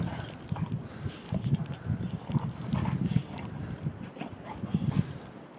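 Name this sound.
dog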